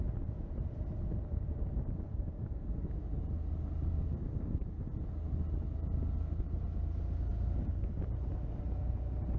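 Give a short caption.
Motorcycle engine running while riding, its pitch slowly rising and falling with speed changes, under heavy wind buffeting on the bike-mounted microphone.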